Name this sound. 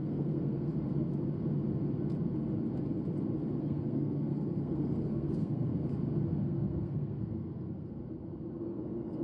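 jet airliner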